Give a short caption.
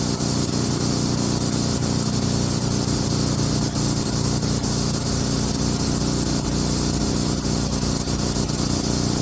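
Steady hiss with a low electrical hum underneath, unchanging throughout: the bare noise floor of a silent film's transfer, with no sound of its own.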